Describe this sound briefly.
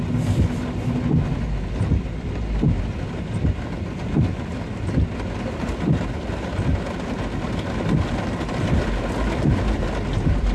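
Rain on a car's windshield and body heard from inside the cabin.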